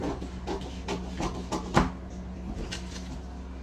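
Scissors snipping through pattern paper: a run of short cuts, the loudest about halfway through, then a few fainter ones as the neckline of the paper pattern is cut out.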